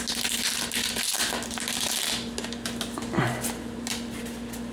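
Foil booster-pack wrapper crinkling and tearing as the pack is opened, a dense run of quick crackles over the first two seconds or so, then quieter handling of the cards.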